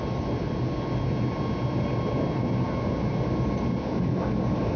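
Steady jet engine and airflow noise heard inside an airliner cabin as the plane climbs after takeoff.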